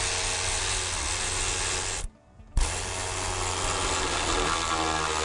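Impact wrench running on an intercooler boot band clamp in two bursts, with a short break about one and a half seconds in. Using the impact on it overtightens the clamp and breaks it.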